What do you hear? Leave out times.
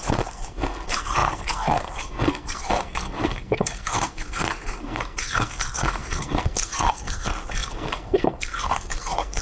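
Close-up chewing of hard, crunchy blue ice-like chunks.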